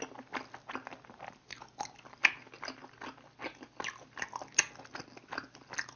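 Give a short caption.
Close-miked eating sounds of a person eating saucy tteokbokki.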